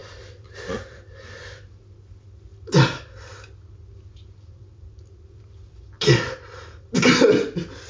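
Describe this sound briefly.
A man grunting and blowing out hard, sharp breaths in a string of short bursts, from heavy physical strain while forcing a solid rubber tyre onto a scooter wheel rim by hand.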